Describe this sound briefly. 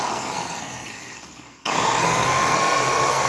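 An electric drill spins a converted mixer universal motor as a generator, with the trigger pulled in repeated bursts.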